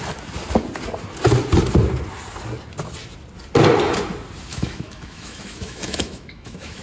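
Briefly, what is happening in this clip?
Cardboard boxes being opened and handled, with flaps and box walls rubbing and scraping and scattered knocks.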